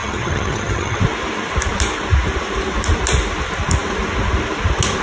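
Scattered light clicks and taps of small laptop parts being handled and worked on, about seven irregular clicks over a steady hiss.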